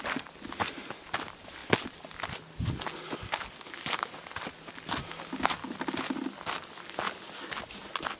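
A hiker's footsteps on a dirt trail, a steady walking pace of about two steps a second.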